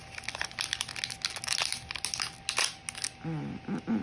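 Clear plastic sleeve of nail-polish strips crinkling as it is handled, a run of sharp, irregular crackles lasting about three seconds.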